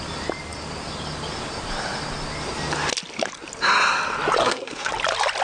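Lake water splashing and sloshing around a wader-clad angler's hands and legs as a large mirror carp is lowered into the shallows and released. The quick, irregular splashes begin about four seconds in.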